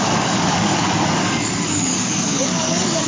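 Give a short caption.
Turbine engines of a modified pulling tractor running loud and steady.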